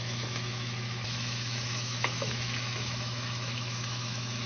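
Kielbasa, onions and green peppers sizzling in hot oil in a pot, stirred with a wooden spoon, over a steady low hum. A couple of light knocks come about two seconds in.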